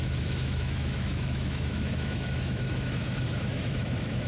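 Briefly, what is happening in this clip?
Freight train passing.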